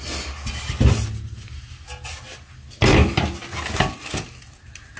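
A metal decorative pickup-truck planter handled on a tabletop: a soft knock about a second in, then a loud thump about three seconds in and a few lighter knocks as it is turned over.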